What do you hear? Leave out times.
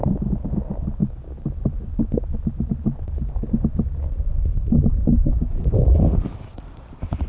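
Underwater camera handling and water noise.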